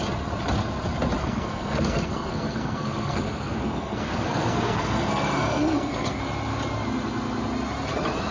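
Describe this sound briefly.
Mack garbage truck with a McNeilus Meridian front-loader body and Curotto Can cart-tipper at work. Its diesel engine runs under a hiss of air brakes.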